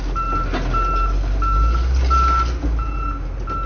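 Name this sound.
car crusher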